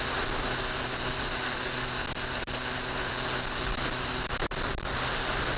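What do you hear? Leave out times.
Electric motor and three-blade propeller of an RC model plane (E-flite Power 10 brushless motor) heard from an onboard camera under heavy wind noise on the microphone.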